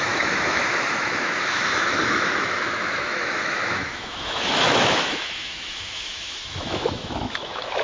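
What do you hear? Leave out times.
Surf washing onto a sandy beach as a steady rush of water.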